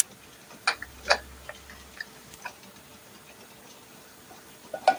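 Pressure cooker hissing loudly as steam escapes from its whistle vent, cut off sharply about a quarter of a second in. Then a few light, sharp clicks and taps, most within the next two seconds and two more near the end.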